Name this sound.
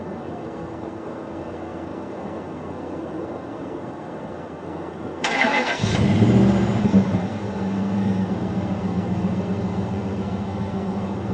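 car engine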